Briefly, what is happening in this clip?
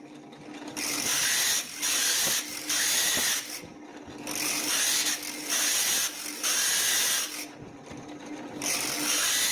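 Drill press motor running with a steady hum while its cylindrical core bit (hole saw) cuts a round disc out of a fossil giant clam shell blank.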